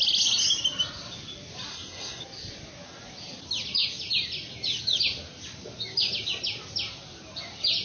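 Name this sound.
animal calls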